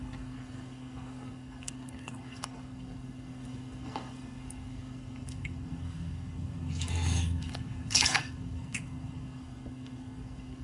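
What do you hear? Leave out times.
Close-up eating sounds of spicy instant noodles: wet chewing with scattered short clicks from the mouth and fork, a few of them sharper, over a steady low hum.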